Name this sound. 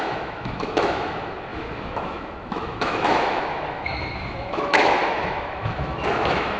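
squash ball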